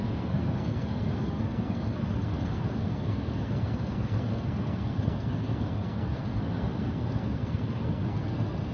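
Steady rumble of tyres and engine inside a vehicle cruising at motorway speed.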